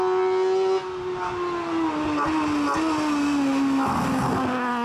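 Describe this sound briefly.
Hill-climb race cars accelerating hard up the course one after another, engines revving high and changing up through the gears, the pitch stepping down at each shift.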